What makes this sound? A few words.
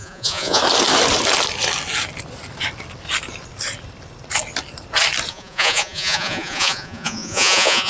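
dry leaves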